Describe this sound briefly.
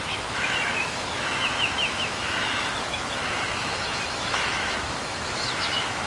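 Outdoor riverside ambience: birds chirping now and then over a steady background hiss.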